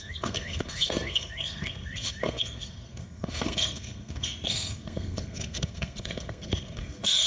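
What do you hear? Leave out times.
Tennis balls struck by rackets and bouncing on an outdoor hard court during a rally.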